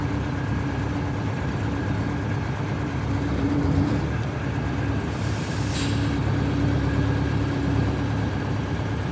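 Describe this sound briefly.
Detroit Diesel 8V71 two-stroke V8 diesel in a 1968 MCI 5A coach idling steadily with an even pulse, its valves and injectors freshly adjusted.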